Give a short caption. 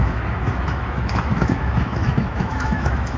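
Horse cantering on a sand arena: a steady run of dull hoofbeats.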